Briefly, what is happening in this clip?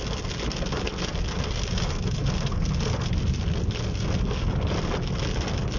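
Heavy rain beating on a car's roof and windscreen, heard from inside the cabin as a steady, even noise.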